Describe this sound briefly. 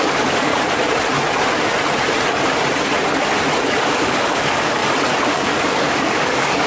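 Rushing water, a steady, even hiss with no rise and fall of breaking waves.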